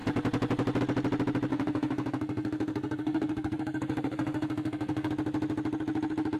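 1986 Honda TRX200SX ATV's single-cylinder four-stroke engine in a converted golf-cart UTV, catching at once and then idling steadily in neutral, loud, with fast even firing pulses.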